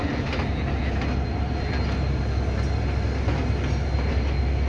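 Class M11 diesel-electric locomotive passing close by at low speed: a steady low engine rumble, with occasional clicks of its wheels on the rails.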